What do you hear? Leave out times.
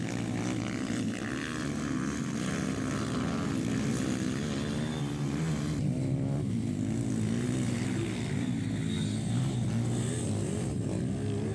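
Several pit bike engines, 150–160 cc single-cylinder four-strokes, racing on a dirt track.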